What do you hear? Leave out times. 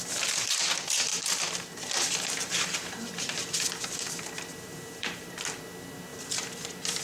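A folded sheet of paper being opened and unfolded by hand.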